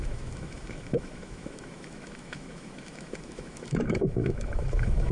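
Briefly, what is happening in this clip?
Muffled underwater noise heard through a camera housing while spearfishing on a reef: a low rumble of moving water with scattered sharp clicks.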